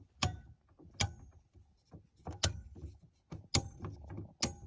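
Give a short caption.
Toggle circuit breakers in an RV's breaker panel being snapped by thumb, one after another, checking each circuit.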